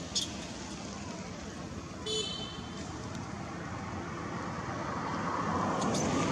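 Road traffic noise: a steady rush with a vehicle passing, growing louder in the second half. A brief high-pitched squeak sounds about a third of the way in, and a few light clicks come near the start.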